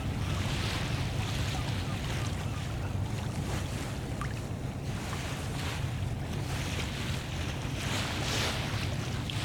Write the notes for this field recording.
Recorded on a Fostex FR-2LE Field Memory Recorder using a Audio Technica AT815ST and Rycote Softie on board the yacht "Carnival"